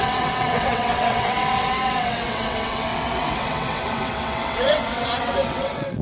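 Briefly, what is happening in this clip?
Quadcopter drone hovering: its electric motors and propellers make a steady high whine of several tones whose pitch wavers slightly as it holds position.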